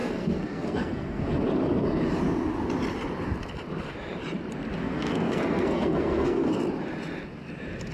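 Surf washing up on a sandy beach, swelling and fading every few seconds, over a steady low rumble of wind on the microphone.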